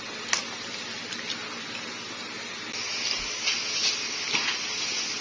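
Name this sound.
plastic fork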